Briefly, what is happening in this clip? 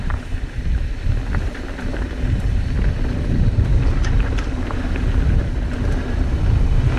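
Wind rumbling on a GoPro's microphone as a mountain bike rolls down a gravel dirt road, with knobby tyres crunching over loose stones and scattered small clicks and rattles from stones and the bike.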